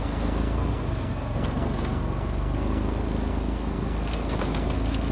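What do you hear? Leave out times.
ATV engine running steadily as it pushes through fresh snow on the trail.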